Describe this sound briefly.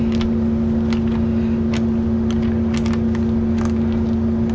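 Steady background hum with two constant tones over a low rumble, with scattered faint clicks and taps.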